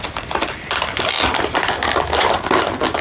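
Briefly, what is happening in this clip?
Plastic fishing-lure packaging crinkling and clicking as it is handled and pressed closed, in faint scattered crackles and taps.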